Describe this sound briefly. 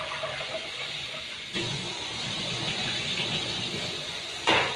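Kitchen tap running water into a sink, the splash shifting several times as the flow or what it lands on changes, with a few knocks.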